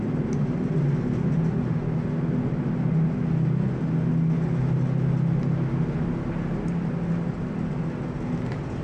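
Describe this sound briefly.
A steady low mechanical hum, with a few faint crisp clicks from a Shiba Inu gnawing on a raw carrot.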